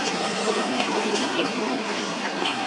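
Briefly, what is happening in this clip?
Wind rushing through oak foliage, a steady rustling hiss.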